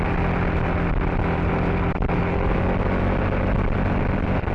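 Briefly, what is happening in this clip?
Yamaha Majesty S scooter's single-cylinder engine running at road speed, with a steady rush of road noise. Its pitch dips and rises a few times in the later part as the speed changes.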